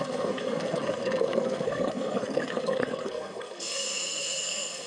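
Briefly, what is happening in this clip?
Scuba diver breathing through a regulator underwater.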